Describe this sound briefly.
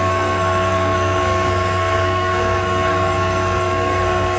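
Truck-mounted Auto Crane in operation: a steady mechanical hum and whine that shifts slightly in pitch a few times.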